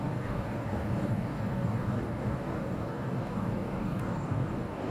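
Steady low vehicle rumble heard from inside a car rolling slowly forward in a queue on a ferry's enclosed car deck.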